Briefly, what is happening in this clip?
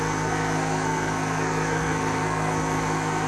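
Workshop machinery running with an even, unchanging hum.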